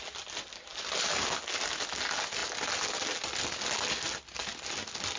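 A sharp knock, then plastic packaging crinkling and rustling in uneven swells as it is handled: the clear film and bags of a diamond painting kit.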